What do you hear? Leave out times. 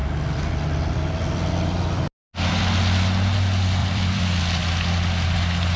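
Heavy diesel engines running steadily: a loaded sugarcane truck and a sugarcane harvester working in the field.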